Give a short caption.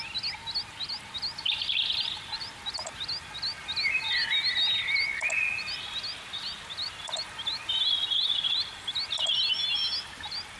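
Nature ambience of high, rapid chirps and short falling trills from small animals, continuing throughout.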